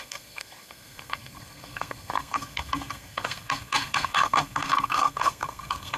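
Plastic bump knob being screwed back onto a string trimmer's spool head by hand: irregular plastic clicks and ticks, sparse at first, then coming thick and fast from about two seconds in.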